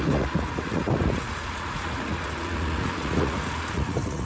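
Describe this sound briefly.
Liugong B160C crawler bulldozer's diesel engine running steadily under load as its blade pushes soil, with gusts of wind buffeting the microphone.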